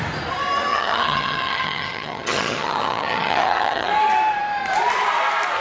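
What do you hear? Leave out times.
Basketball game sounds echoing in a gymnasium: the ball bouncing, sneakers squeaking on the hardwood floor and players calling out.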